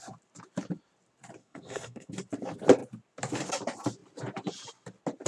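Cardboard trading-card boxes being handled and set out by hand: irregular taps and knocks, with brief sliding scrapes of box against box.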